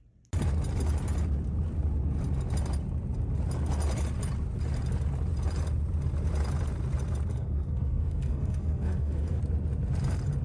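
Car driving on an unpaved road, heard from inside the cabin: a steady rumble of engine and tyre noise that starts suddenly about half a second in and cuts off just before the end.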